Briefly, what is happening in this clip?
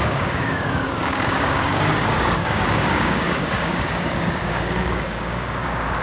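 Scania 124G 420 hook-lift truck's 12-litre inline-six diesel running as the truck drives on gravel.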